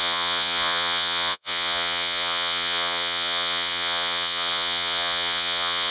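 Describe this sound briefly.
A steady, even rushing hiss.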